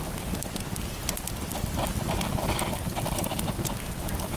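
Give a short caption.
Campfire of split logs crackling, with irregular sharp pops from the burning wood.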